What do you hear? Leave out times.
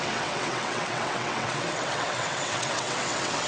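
Several electric model railway trains running on their circuits at once, making a steady, continuous whirring and rushing noise of small motors and wheels on track.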